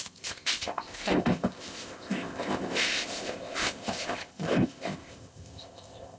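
Kitchen-work handling sounds on a wooden bench: a few sharp knocks and clatters, the loudest a little under one and a half seconds in, with a rustle in the middle.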